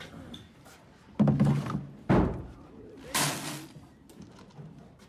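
Three loud clattering knocks, about a second apart, from feed scoops and containers being handled while horse grain and supplements are measured out.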